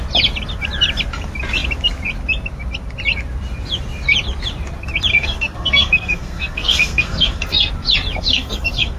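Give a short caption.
Chicks peeping in rapid, high-pitched chirps throughout, with a hen clucking.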